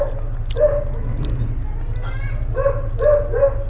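A dog yipping repeatedly: short, high yelps, often in quick twos and threes, with a pause about halfway through.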